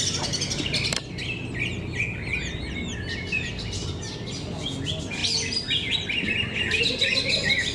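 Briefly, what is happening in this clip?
Cucak ijo (green leafbirds) singing in their cages, a dense, unbroken stream of quick chirps and whistled phrases overlapping one another.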